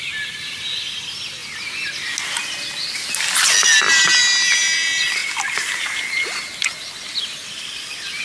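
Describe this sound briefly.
Small birds singing and chirping steadily in the background.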